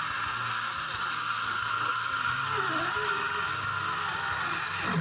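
Ryobi circular saw running as it cuts through a sheet of plywood: a steady high-pitched whine and hiss that stops abruptly near the end.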